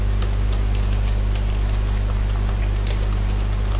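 Computer keyboard typing: a quick, irregular run of keystroke clicks over a steady low hum.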